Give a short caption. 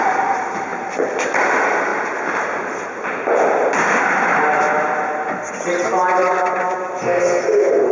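Real tennis play: the ball knocked by rackets and thudding off the floor and walls of the court, each knock echoing in the large hall.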